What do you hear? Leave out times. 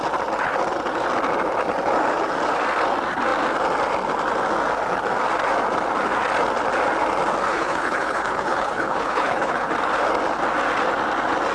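Skateboard wheels rolling over concrete paving in a steady, unbroken rumble.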